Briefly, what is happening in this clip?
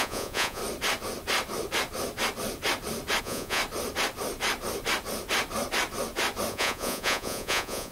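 Breath of fire: quick, forceful breaths through the nose, repeating in a fast, even rhythm, faint and steady.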